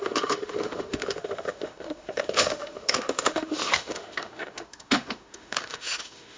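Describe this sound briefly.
Manual die-cutting and embossing machine being cranked, a sandwich of plastic cutting plates, steel die and cardstock rolling through with a steady grinding run and many small clicks.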